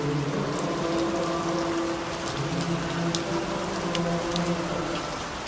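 Steady rain falling on a wet hard surface, with many separate drops pattering and ticking, and a faint low steady drone underneath.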